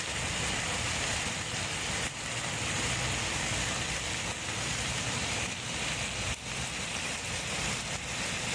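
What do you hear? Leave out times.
New York strip steaks sizzling on a hot propane flat-top griddle: a steady hiss of searing over a burner turned up high.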